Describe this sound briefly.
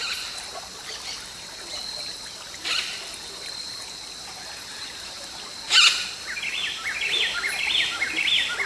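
Creek water running steadily, over a steady high-pitched hum. Birds call.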